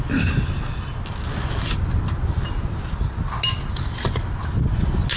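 Light metallic clinks and taps of hand tools and bolt hardware being handled under a car, with a sharper ringing clink about three and a half seconds in and another near the end.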